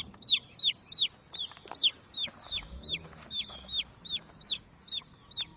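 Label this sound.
chick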